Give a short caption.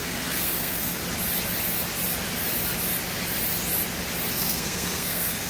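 Mountain valley stream rushing steadily over rocks, an even hiss of running water.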